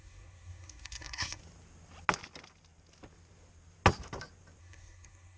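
A few sharp knocks and clatters as a mounted tire on its rim is handled and stood upright on a step stool, the loudest a little past three and a half seconds in, over a faint steady low hum.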